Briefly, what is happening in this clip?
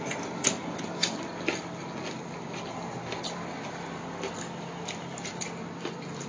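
People quietly eating, chewing shawarma and chips, with scattered small clicks from handling the food, over a steady low hum.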